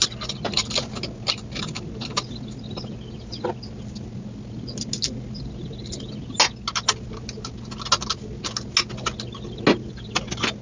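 Scattered small clicks and taps of hands handling the metal parts around a vintage Singer sewing machine's needle and presser foot, with two sharper clicks in the second half, over a faint low hum.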